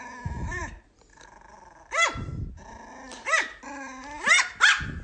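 Poodle puppy giving about four short, high-pitched growling yaps in quick succession, warning off a hand that tries to pet it.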